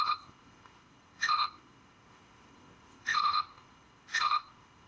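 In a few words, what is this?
interface beep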